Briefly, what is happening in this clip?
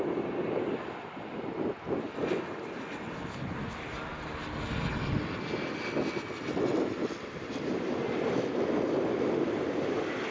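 Airbus A321 jet engines running as the airliner lands.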